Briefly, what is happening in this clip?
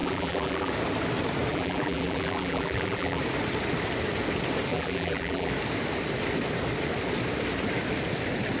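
Rain-swollen creek rushing and splashing over rocks, a steady, unbroken rush of water.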